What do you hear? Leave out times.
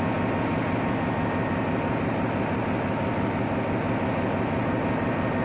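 Loud, steady din of a large container ship's engine room, with the diesel generator sets running close by.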